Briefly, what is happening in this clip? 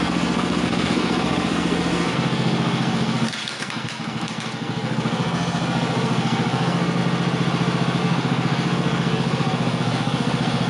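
Small air-cooled engine running steadily while driving a hydraulic pump through an air-conditioning compressor's clutch pulley.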